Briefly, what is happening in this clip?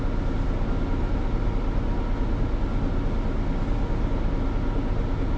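Mercedes-Benz Citaro G articulated bus with a ZF Ecolife automatic gearbox: a steady engine and drivetrain hum, heard inside the passenger cabin, with a couple of faint rattles.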